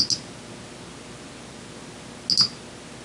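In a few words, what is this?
computer mouse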